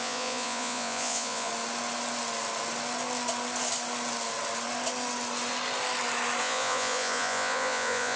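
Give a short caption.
Electric motor of a Lionel toy-train coal-conveying accessory running with a steady, slightly wavering hum.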